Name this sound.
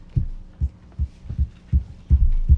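handling noise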